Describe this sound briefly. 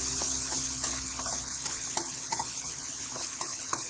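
Diced ham, garlic and onion sizzling in butter in a frying pan, with a spatula scraping and tapping against the pan as it is stirred.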